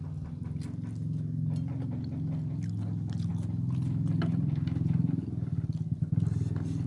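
A low, steady engine hum that grows louder through the middle and eases near the end. Close-up eating sounds sit on top of it: chewing, and fingers scraping food on plates.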